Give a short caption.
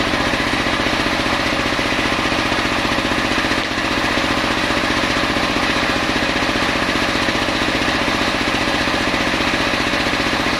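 Engine-driven homemade circular saw bench ripping a coconut log lengthwise: a harsh high hiss of the blade cutting over the engine's steady running.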